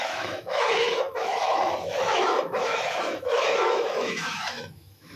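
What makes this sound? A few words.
spatula scraping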